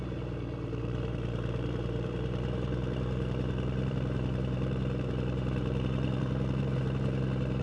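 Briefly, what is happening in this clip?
A motor vehicle's engine running steadily at a low, idle-like speed.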